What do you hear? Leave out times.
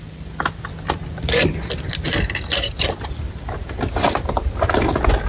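Irregular light crunching and clicking of loose gravel and small stones shifting underfoot, in scattered bursts several times.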